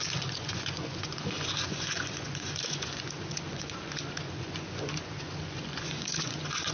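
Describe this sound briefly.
Paper sandwich wrapper crinkling and rustling as the wrapped sandwich is handled, in bursts of crackle.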